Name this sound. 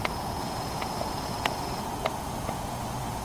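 ambient noise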